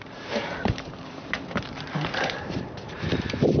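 A few light knocks and scuffs against a low background, the sharpest about a second in. They come from work among loose framing lumber on an asphalt-shingle roof.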